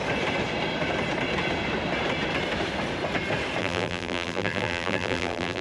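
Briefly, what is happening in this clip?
ChME3 shunting diesel locomotive hauling a mixed freight train past.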